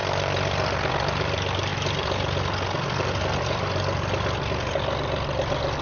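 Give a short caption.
A Cessna floatplane's single piston engine and propeller running steadily at low power as it taxis slowly on the water.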